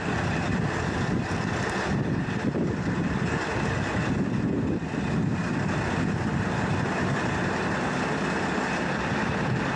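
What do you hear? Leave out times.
Steady, rough rumble of a diesel railcar idling at the station, with no clear single events.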